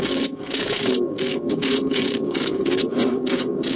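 A sanding block rubbed in short strokes on a small white plastic model part, a little over two strokes a second.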